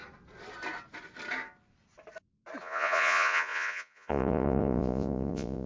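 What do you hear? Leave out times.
A few short knocks and bursts of noise.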